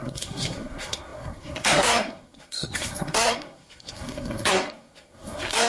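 Gunfire at a shooting range: two faint shots early on, then four loud, sharp shots about a second and a quarter apart, each trailing off briefly.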